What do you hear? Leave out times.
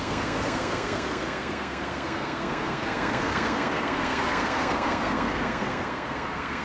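Yamaha DragStar 250's air-cooled V-twin running through aftermarket American Dreams twin-soul mufflers, idling steadily with a few louder swells.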